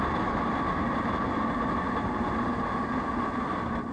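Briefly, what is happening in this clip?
Riding noise of an Aprilia SR 150 scooter at highway speed: steady wind and engine rush with a constant whine.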